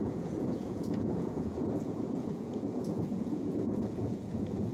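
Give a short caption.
Thunder. A low rumble.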